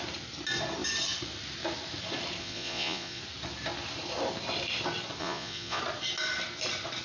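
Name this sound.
deep frying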